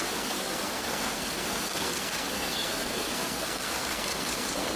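Steady splashing hiss of water fountain jets, with a few faint clicks around the middle and near the end.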